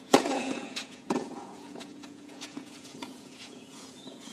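A tennis ball bounced twice on a clay court before a serve, two sharp knocks about a second apart, the first the louder, followed by a few faint ticks over a hushed crowd.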